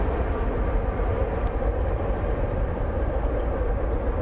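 Wind buffeting the microphone outdoors: a steady, uneven low rumble with a faint even hum underneath.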